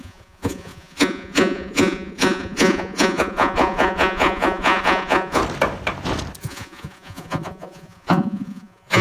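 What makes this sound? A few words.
hammer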